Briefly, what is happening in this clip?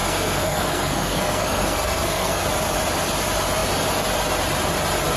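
Pressure washer spraying a high-pressure jet of water into a wet shaggy rug: a steady hiss of spray.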